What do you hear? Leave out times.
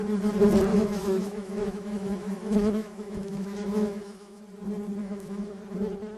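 Honeybees buzzing: a steady hum pitched near 200 Hz with overtones, swelling louder now and then as bees pass close.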